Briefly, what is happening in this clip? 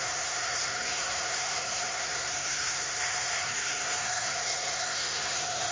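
Handheld electric Multipro paint spray gun running with a steady high whine and hiss while spraying paint.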